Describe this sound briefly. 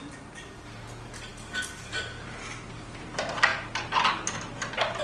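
Light clicks, taps and rattles of hands handling the model plane's wing struts and their small pin-and-clip fittings.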